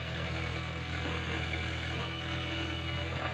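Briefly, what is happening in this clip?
JCB backhoe loader's diesel engine running steadily, heard close up from the operator's seat.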